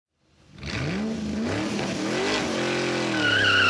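A revving engine, fading in over the first second, its pitch climbing and dipping, with a high squeal joining near the end before the sound cuts off abruptly.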